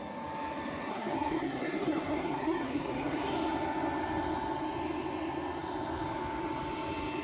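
John Deere 7R310 tractor running in place with the 1770NT planter's hydraulic vacuum fan spinning: a steady engine drone under a constant high whine, a little louder from about a second in.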